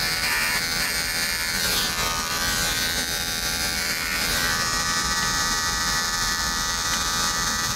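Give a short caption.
Electric hair clippers running with a steady buzz as they cut long wet hair held on a comb, used for bulk removal of length.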